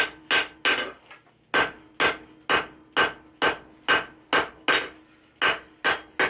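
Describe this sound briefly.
Hand hammer striking a red-hot steel bar on an anvil, forging it down.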